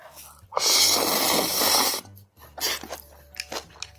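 A loud slurp of thin somen noodles coated in spicy sauce, lasting about a second and a half, followed by wet chewing clicks and smacks.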